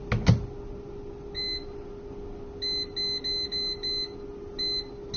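Britânia air fryer oven's door shut with two sharp knocks, then its touch panel beeping at each button press as the timer is set: one beep, a quick run of five, then two more. With the last beep its fan starts with a low steady hum.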